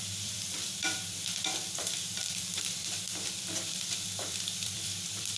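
A wooden spatula stirs browned chopped onions and green chillies frying in oil in a non-stick pan, scraping and clicking against the pan over a steady sizzle. The sharpest scrapes come a little after half a second in, and a low steady hum sits underneath.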